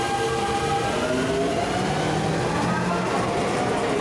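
Seibu 6000-series electric train pulling into a station platform over the points, rumbling steadily, with whining tones from its drive that shift in pitch as it slows.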